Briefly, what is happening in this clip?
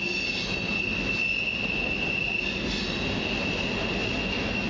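Freight train rolling at speed, heard from on board: a loud, steady rumble of steel wheels on rail.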